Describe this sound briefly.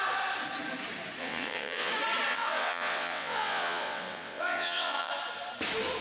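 Several players' voices calling out over one another while a small game ball is thrown and strikes the floor and walls with a few sharp thuds, all ringing in an echoing sports hall.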